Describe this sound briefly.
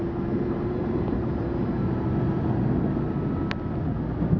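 Steady low machinery rumble at a ferry slip while the terminal's overhead passenger ramp lowers onto the ferry's upper deck.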